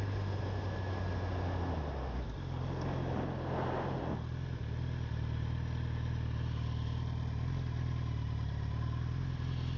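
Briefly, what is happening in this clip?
Motorcycle engine running steadily at cruising speed, with wind and road rush.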